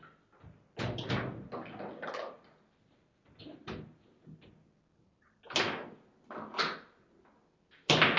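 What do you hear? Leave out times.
Foosball game in play: the hard ball and the rod-mounted player figures hitting each other and the table in irregular bursts of sharp knocks and clacks, with short quiet gaps between the exchanges.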